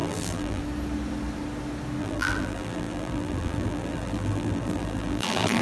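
Finger-on-finger chest percussion, a pleximeter finger struck on the chest wall: one short tap about halfway through, then a quick run of about three louder taps near the end. The percussion runs along the fifth intercostal space toward the heart to find the left border of relative cardiac dullness.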